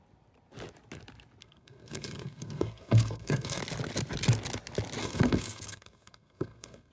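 Packaging crinkling and rustling as hands rummage in a cardboard shipping box, with scattered sharp crackles. It builds up after about a second, is loudest through the middle and dies away near the end.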